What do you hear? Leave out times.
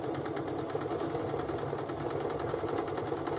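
Brother XL-4010 electric sewing machine running.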